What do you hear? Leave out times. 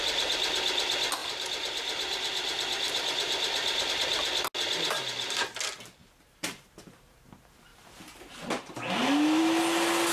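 Milling machine being set up for countersinking aluminium. First come scattered metal clicks as the countersink is fitted in the drill chuck.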